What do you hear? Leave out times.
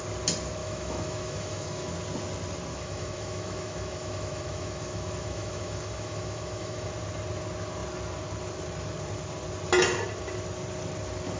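Batter-coated cauliflower florets deep-frying in hot oil: a steady sizzle with fine crackling, broken by a few sharp clicks.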